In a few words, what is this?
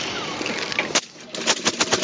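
motorcycle engine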